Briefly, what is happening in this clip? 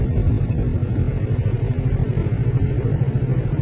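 Motorcycle engine running steadily while riding along at an even speed, a low drone that keeps the same pitch throughout.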